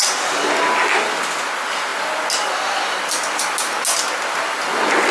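Hair-cutting scissors snipping hair: two sharp snips just after the start and a quick run of four or five about two and a half to three and a half seconds in. Near the end there is a louder stretch of rustling noise.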